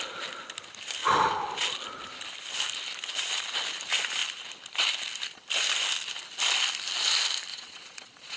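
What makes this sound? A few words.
footsteps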